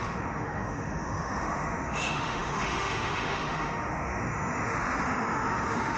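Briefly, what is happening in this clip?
Road traffic running past, with a vehicle horn tooting.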